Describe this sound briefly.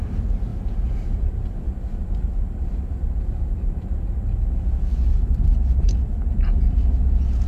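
Steady low rumble of a vehicle's engine and tyres heard from inside the cabin while driving slowly, with a few faint clicks and rattles scattered through it.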